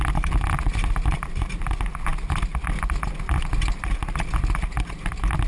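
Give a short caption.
Horse-drawn driving carriage moving at a trot: wheels and harness rattling with irregular knocks, and hoofbeats on the dirt track, over a steady low rumble.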